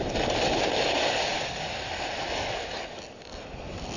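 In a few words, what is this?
skis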